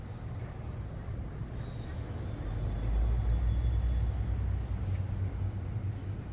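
Outdoor city street ambience: a steady low rumble of traffic that swells louder for a couple of seconds around the middle.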